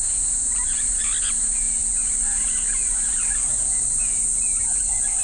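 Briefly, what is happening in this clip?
Steady high-pitched insect chorus, with scattered short chirping calls over it.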